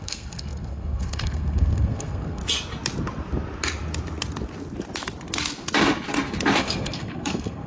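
Wood fire crackling in a steel camp stove, with metal clanks and scrapes as a cast-iron kazan is set down on the stove by its handle. A cluster of louder knocks comes about five to six seconds in.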